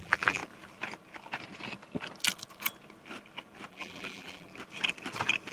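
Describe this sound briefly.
Metal fork clinking, poking and scraping in a paper cup of instant noodles and popcorn chicken: scattered small clicks and taps, with close-miked chewing between them.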